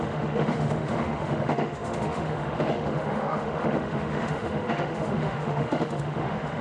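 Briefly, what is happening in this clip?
JR East 701 series electric train running at speed on narrow-gauge track, heard from inside the rear car: a steady running hum with frequent clicks of the wheels over the rails.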